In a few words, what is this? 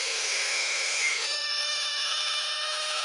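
angle grinder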